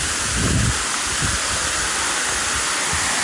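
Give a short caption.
Waterfall.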